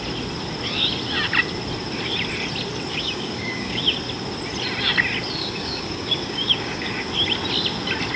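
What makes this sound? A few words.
bird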